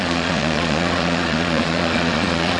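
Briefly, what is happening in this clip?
Steady low hum of a moored ship's diesel engines running just before it casts off, with a faint even haze of harbour noise over it.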